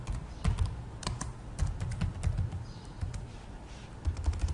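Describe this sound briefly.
Typing on a computer keyboard: irregular keystrokes with short pauses between bursts.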